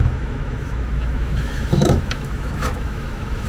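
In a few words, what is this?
handling noise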